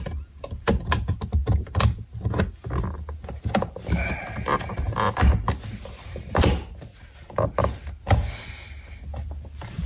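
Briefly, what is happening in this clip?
Plastic switch plate being handled and pressed into a 1986 Nissan 300ZX's plastic centre console: irregular clicks, taps and knocks of plastic trim.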